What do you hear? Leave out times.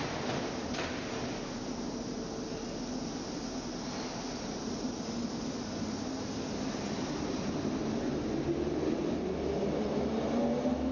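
Hamburg U-Bahn train pulling out of an underground station.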